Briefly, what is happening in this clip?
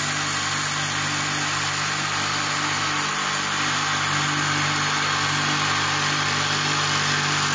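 Corded electric jigsaw running steadily as its blade cuts along a curve through a laminate-faced chipboard kitchen worktop, with a constant high whine over the sawing.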